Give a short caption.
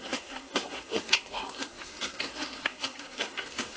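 Close-miked eating of kimchi-wrapped spicy chicken noodles.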